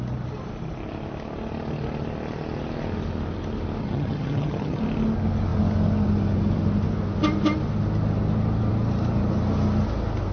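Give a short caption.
Mikrolet minibus engine running under road noise.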